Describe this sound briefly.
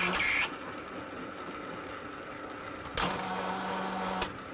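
Metal lathe running during a screw-cutting pass on a 4 TPI multi-start thread, the tool taking a 10 thou cut.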